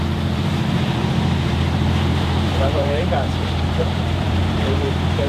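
Marine Trader trawler's diesel engine running steadily at cruising speed, a low even drone, with wind and water noise over it; faint voices briefly about halfway through and again near the end.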